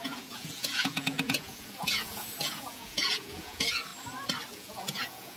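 A perforated metal spatula scraping and knocking against a wok as chicken pieces and sliced mushrooms are stirred, in strokes about every half second, with a quick run of taps about a second in. A steady sizzle of frying runs underneath.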